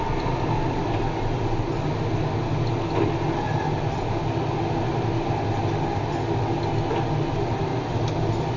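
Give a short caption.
Tractor engine running steadily under load while pulling a ripper through the ground: a steady low drone.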